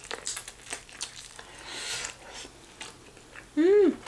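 Close-up mouth sounds of people biting and chewing boiled corn on the cob: soft wet clicks and smacks. Just before the end a short voice sound rises and falls in pitch, louder than the chewing.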